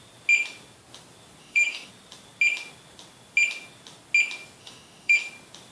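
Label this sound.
barcode scanner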